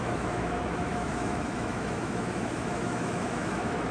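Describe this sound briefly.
Conveyor car wash tunnel with Sonny's equipment running: water spraying from the arches and cloth wash brushes turning, over a steady machinery noise with a constant mid-pitched whine.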